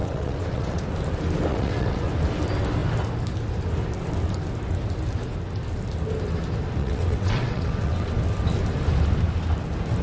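Freight train's boxcars rolling past close by: a steady rumble and rattle of steel wheels on rail.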